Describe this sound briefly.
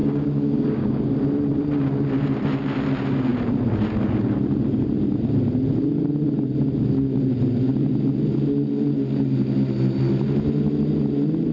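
FPV quadcopter's electric motors and propellers buzzing loud and close from an onboard camera, the pitch wavering up and down with the throttle.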